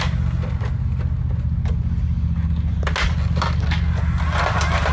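Plastic clicks and rattles of a Nerf Rapidstrike's dart magazine being loaded and handled: one sharp click just after the start, a louder snap about three seconds in, then a run of small quick clicks near the end. A steady low hum runs underneath.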